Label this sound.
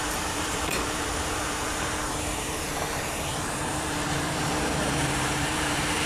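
hot air station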